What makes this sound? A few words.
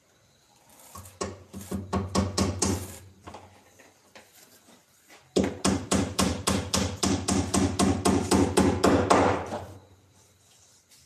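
tool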